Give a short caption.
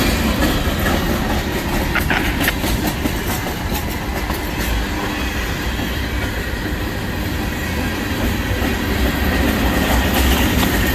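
Freight train cars rolling steadily past, a continuous low rumble with wheels clicking over rail joints.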